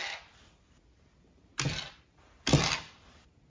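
Pennies struck by hand off the edge of a wooden shove ha'penny board, three times about a second apart. Each is a sharp hit with a short tail as the coin slides across the board.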